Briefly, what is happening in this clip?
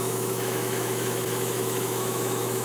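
Airbrush hissing steadily as it sprays model paint, over the constant hum of its small air compressor. The paint, used unthinned, is flowing smoothly without spitting.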